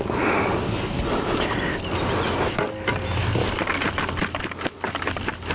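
A shovel scraping and digging into loose soil, with scattered scrapes and clicks and one sharper knock about halfway through, ending with a shovelful of dirt tipped into a planting hole.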